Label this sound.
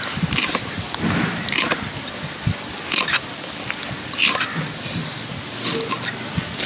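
knife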